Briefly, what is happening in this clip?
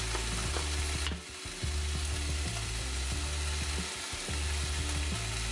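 Chicken breasts sizzling steadily as they fry in a hot skillet.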